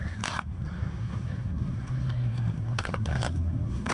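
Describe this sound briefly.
Worn leather boat shoes being pulled off and handled over asphalt.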